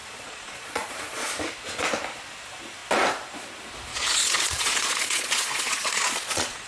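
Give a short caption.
Foil trading-card pack wrappers crinkling as packs are handled.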